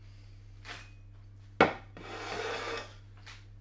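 Kitchenware being moved about on the worktop: a single sharp knock a little under two seconds in, as of the steel colander being set down, followed by about a second of scraping and rubbing.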